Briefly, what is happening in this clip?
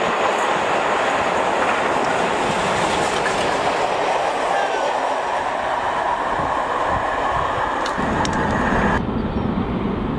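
Steam locomotive running through a station, a steady rush of noise.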